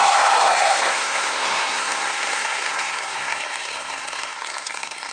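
Large concert audience applauding, the applause dying away gradually over several seconds.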